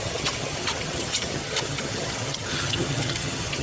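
Wood fire crackling: irregular sharp pops and snaps over a steady hiss.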